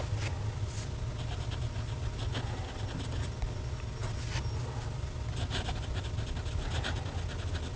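Steel nib of a TWSBI ECO fountain pen writing cursive on Clairefontaine paper: faint runs of fine scratches with short pauses between words. A steady low hum lies underneath.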